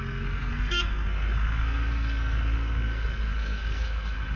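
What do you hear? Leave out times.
John Deere 320D skid steer's diesel engine running as the machine works.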